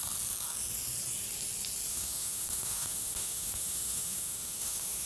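Sausage patties and eggs sizzling on a griddle: a steady hiss with a few small pops, and a brief soft rustle just under half a second in.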